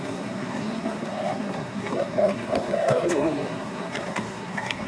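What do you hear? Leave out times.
Barred owl calling.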